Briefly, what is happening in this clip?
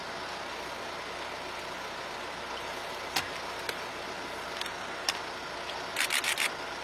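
A motor vehicle's engine idling with a steady hum, with scattered clicks and three short crackling bursts over it.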